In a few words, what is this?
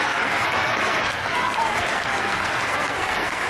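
audience applause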